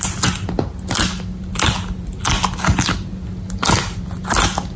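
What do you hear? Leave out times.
A plastic ice-cube tray crackling and clicking irregularly as fingers push molded clay out of its cells, with soft tearing and squishing of the clay.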